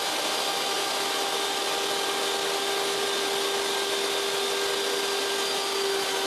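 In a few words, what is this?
table saw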